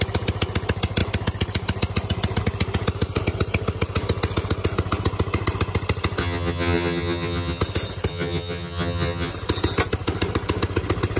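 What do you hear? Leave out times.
Small single-cylinder go-kart engine running steadily at a low idle through an FMF muffler on a straight pipe: a rapid, even chug of exhaust pulses.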